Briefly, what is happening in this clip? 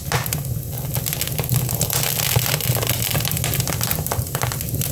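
Hinoki cypress wood burning in a fire, crackling with irregular sharp pops and snaps over a low, steady rumble.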